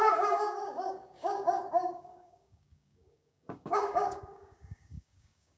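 German Shepherd barking next door: a run of barks, then a second burst of barks about four seconds in, with a few low knocks near the end.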